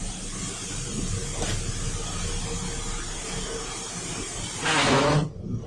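Steady steam hiss with a faint hum in a steam-turbine plant room, the boiler online and steam trickling through the stopped turbine's slightly cracked casing drains. About five seconds in, a loud, brief rushing burst cuts off suddenly.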